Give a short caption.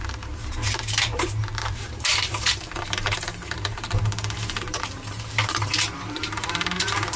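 Knife cutting through a crisp-crusted baked pizza in a metal pan: irregular crunching and crackling with sharp clicks of the blade against the pan.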